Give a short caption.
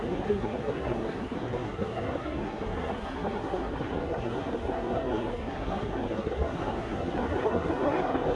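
Steady rumbling noise of a ship's deck crane's machinery at work holding a suspended load, mixed with wind.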